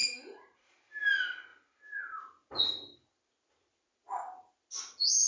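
Pet parrot calling: a string of about seven short whistles and squawks, some sliding down in pitch. The loudest is a shrill, high call near the end.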